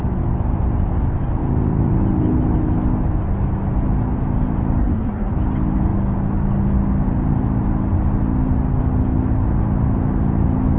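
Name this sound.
engine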